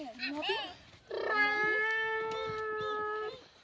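A young child's voice imitating a cat: a short, wavering, sliding meow, then about a second in a long, steady held call that stops abruptly.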